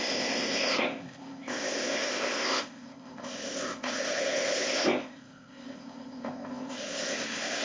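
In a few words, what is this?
power drill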